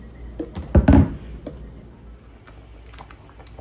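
Two loud knocks close together about a second in, then light scattered clicks and taps.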